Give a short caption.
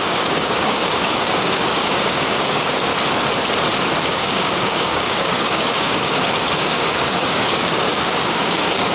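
Steady rainfall: an even, unbroken hiss with occasional sharper drop ticks.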